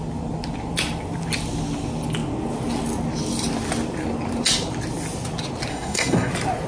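Close-mic chewing of a fried green bean: quiet mouth sounds broken by a few sharp crunchy clicks, the loudest about four and a half seconds in.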